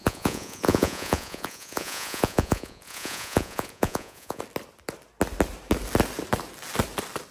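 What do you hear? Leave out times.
Consumer aerial firework cakes firing in rapid succession: a dense, steady run of launch thumps, bangs and crackling breaks. Several times, high whistles fall in pitch over the bangs.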